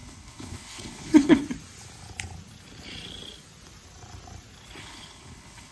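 Maine Coon cat purring faintly and steadily in a low, pulsing rumble. Close to one and a half seconds in there is a short voiced sound.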